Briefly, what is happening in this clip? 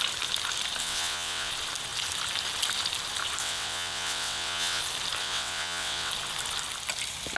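A frying pan over a campfire, with an egg and sliced sausage sizzling in hot fat, with fine crackles throughout.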